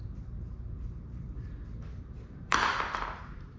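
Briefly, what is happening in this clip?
Small metal bicycle fittings being handled and fitted, giving faint light clicks over a steady low hum.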